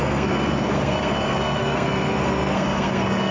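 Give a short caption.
Rubber extrusion and microwave vulcanization line running: a steady mechanical drone with several hum tones and a faint high whine that comes and goes.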